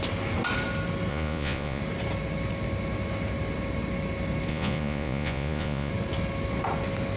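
Steady workshop hum with a faint whine, broken by three sharp metallic clinks, the loudest about a second in and two more near the end, as the wire and a hand tool knock against the steel roller guides of a chain link fence machine.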